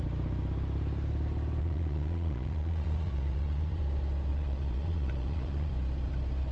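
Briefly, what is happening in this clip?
1967 Triumph Bonneville T120's 650 cc parallel-twin engine running under way.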